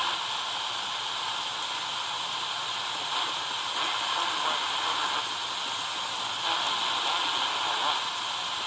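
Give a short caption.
Static hissing steadily from a Tecsun DR-920C portable radio's speaker as it is tuned up the medium wave band, swelling briefly a few times. The reception is poor.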